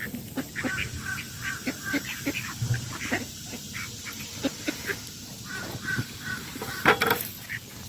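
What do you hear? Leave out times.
A feeding flock of mallards and American black ducks calling and quacking on and off, with geese honking now and then and many short clicks among the calls.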